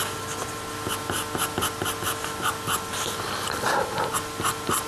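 Pastel pencil scratching on textured pastel paper in quick short strokes, faint, with a few louder strokes in the second half.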